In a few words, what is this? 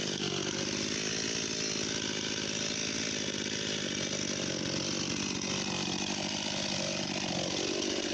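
chainsaw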